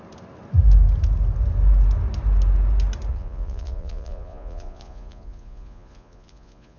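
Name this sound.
bird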